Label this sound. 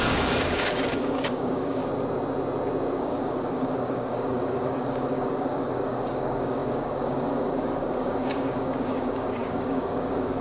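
freight train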